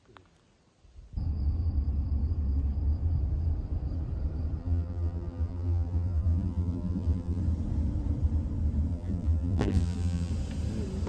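Steady low rumble of a car on the road, heard inside the moving car's cabin. It starts abruptly about one and a half seconds in after a quiet stretch with a few faint clicks. There is a single sharp click near the end.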